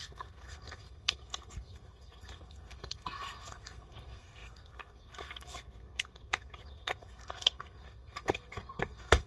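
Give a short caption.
Clicks and rustling as the mesh fabric grass-catcher bag of a walk-behind lawn mower is snapped onto its frame.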